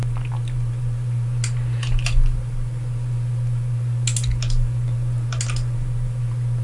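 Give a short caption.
Scattered, irregular clicks of a computer keyboard and mouse over a steady low hum.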